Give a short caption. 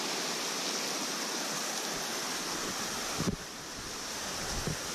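Shallow mountain stream rushing over rocks.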